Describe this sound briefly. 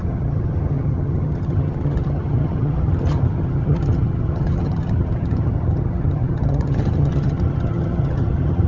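Car cabin noise while driving: a steady low rumble of engine and tyres on the road, with a few faint clicks and rattles.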